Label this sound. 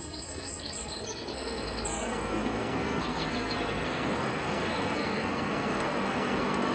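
vehicle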